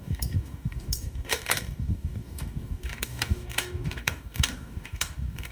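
Clear glass light shades on a Harbor Breeze Springfield II ceiling fan's light kit clinking as a hand handles them: an irregular run of sharp glass clicks over a low rumble of handling.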